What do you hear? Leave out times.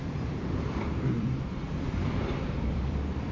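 Steady low rumble of heavy engine-driven machinery running, with an even noisy hiss over it.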